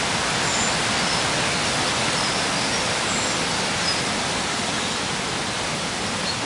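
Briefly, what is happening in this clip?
Steady outdoor background hiss with no distinct nearby source, and a few faint, brief high-pitched chirps now and then.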